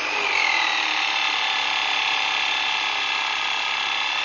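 Electric hydraulic pump of a guided-bend tester running with a steady whine. About half a second in, its pitch drops and stays lower as the ram presses the welded test strip into a U-bend and the pump takes the load.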